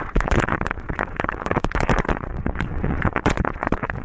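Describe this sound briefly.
Spray thrown up by a Hobie Bravo catamaran's hull spattering against the camera housing at speed: a rapid, irregular crackle of sharp hits over a steady low rush of wind and water.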